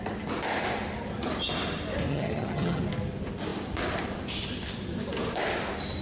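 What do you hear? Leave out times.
Squash rally.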